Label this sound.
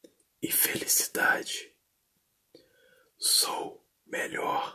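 scratching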